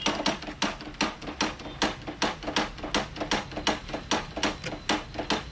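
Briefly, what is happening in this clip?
Rapid, even hammering.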